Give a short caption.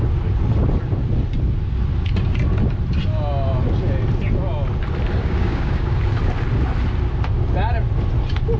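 Fishing boat's engine running with a steady low rumble, with scattered sharp clicks and knocks from the deck and tackle.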